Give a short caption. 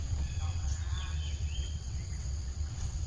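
Outdoor ambience of a low steady rumble with birds chirping and insects.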